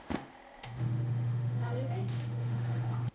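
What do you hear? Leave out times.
Kuppet portable twin-tub washing machine's wash motor humming as it churns water and laundry in the wash tub.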